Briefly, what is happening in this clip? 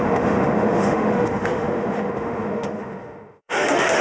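Steady rumble and hum of a moving VIA Rail passenger train heard from inside the coach.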